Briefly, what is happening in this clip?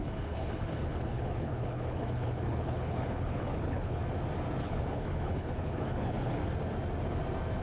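Volvo B7TL double-decker bus under way, heard inside from the upper deck: its Volvo D7C diesel engine makes a steady low drone.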